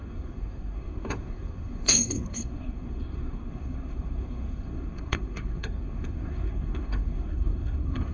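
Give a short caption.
Scattered small clicks and taps of hand work on the wiring and fittings at a gas water heater's control valve, over a steady low background noise.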